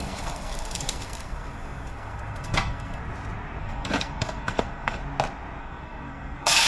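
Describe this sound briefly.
Frying sizzle in a hot cast-iron skillet with scattered sharp clicks.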